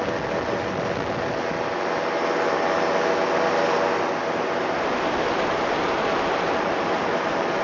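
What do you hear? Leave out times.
Powered parachute's engine and propeller running steadily in flight, with rushing air noise over the microphone.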